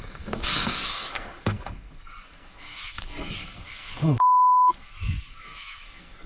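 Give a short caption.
Censor bleep.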